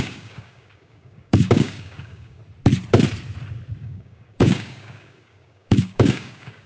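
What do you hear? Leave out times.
Kimbolton Fireworks 'Blockbuster' shot tube battery (a firework cake) firing.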